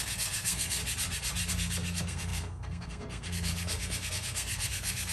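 A plastic credit card scraping over a vinyl decal's paper transfer tape on a metal toolbox, burnishing it down in rapid, even strokes. The strokes break off briefly about three seconds in, then resume.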